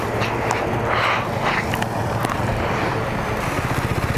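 Motorcycle engine running with a steady low hum over wind and road noise, pulsing rapidly in loudness near the end.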